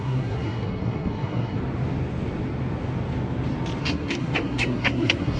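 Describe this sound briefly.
Shopping cart rolling across a smooth store floor: a steady rumble from its wheels and wire basket.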